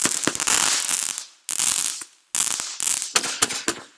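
Ground fireworks fountain spraying sparks, a hissing crackle with many sharp pops, in several bursts that break off abruptly into short silences.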